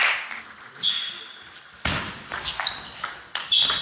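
Table tennis rally: a table tennis ball clicking off bats and table in a quick uneven series, with short high squeaks of shoes on the sports-hall floor. The tail of applause dies away in the first half second.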